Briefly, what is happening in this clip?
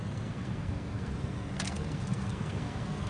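Steady low outdoor rumble with a fainter hiss over it.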